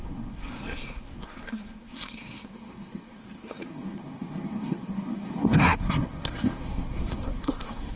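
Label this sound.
wind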